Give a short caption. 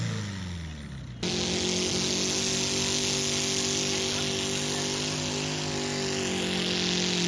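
Mini mod pulling tractor engine at full throttle, pulling a sled.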